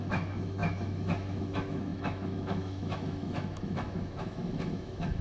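GWR 6800 'Grange' class two-cylinder 4-6-0 steam locomotive No. 6880 Betton Grange working slowly, chuffing with an even beat of about two a second. Steam hisses from the open cylinder drain cocks.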